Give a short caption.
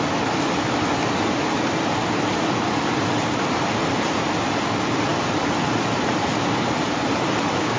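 Steady rain falling on garden plants, an even downpour hiss with no breaks.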